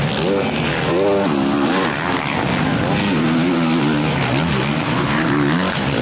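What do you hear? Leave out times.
Several dirt bike engines revving, their pitch rising and falling again and again as the riders work the throttles.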